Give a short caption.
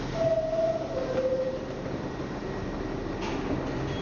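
R62 subway train on the 3 line pulling out of the station.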